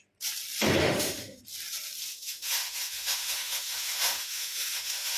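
Kitchen handling noise as green chillies are picked out: a steady rustling hiss with a louder rustle or bump about half a second in. It stops abruptly.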